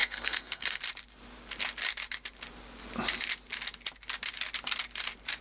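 YJ ChiLong 3x3 plastic speedcube being turned, its layers clicking in several quick bursts with short pauses. The cube is unlubricated and tightly tensioned: very dry, not as smooth as expected and very tight.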